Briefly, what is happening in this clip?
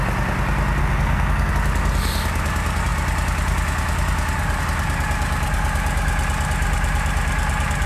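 Yamaha V Star 1300's liquid-cooled V-twin engine idling steadily.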